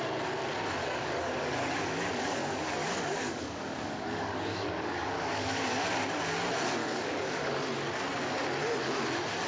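Several crate late model race cars' V8 engines running on a dirt oval: dense, steady engine noise with pitches wavering as the cars come and go.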